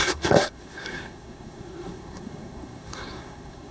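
Fingers rubbing a silver sixpence against a foam sheet, a short scratchy rub that stops under a second in, with a brief sharp squeak about half a second in; then faint room tone.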